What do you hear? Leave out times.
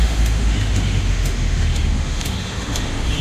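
Perodua Alza's engine started with a push-start button, heard from inside the cabin.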